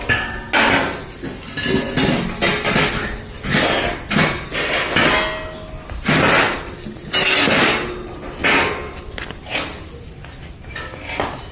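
Steel tent-frame pipes clanking and rattling as they are handled and fitted together: irregular metallic knocks with short ringing, the loudest a few clanks between about six and a half and eight and a half seconds in.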